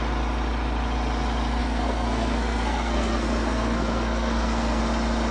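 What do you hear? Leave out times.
Steady engine hum with a low drone and a held tone underneath.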